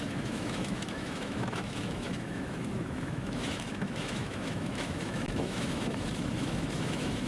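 Strong wind buffeting the microphone: a steady, dense low noise.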